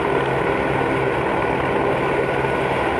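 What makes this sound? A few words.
helicopter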